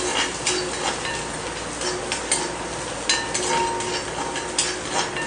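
Chopped onion sizzling in a little oil in a black iron kadai, stirred with a metal spatula that scrapes and clinks against the pan many times.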